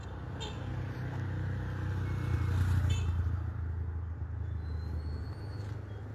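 A car driving past on the street: engine and tyre noise swelling to a peak about two and a half seconds in, then fading away.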